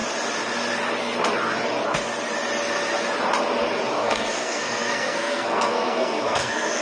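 National 'Powerful & Compact' vacuum cleaner running steadily, a motor whine over the suction rush, as its floor nozzle is pushed back and forth over a pile rug. Short knocks come about once a second.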